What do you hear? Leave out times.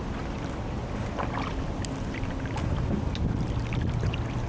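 Canoe paddle dipping and pulling through calm river water.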